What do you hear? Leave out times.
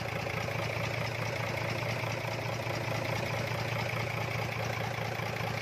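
Mitsubishi Fuso 6D15 inline-six diesel engine idling steadily.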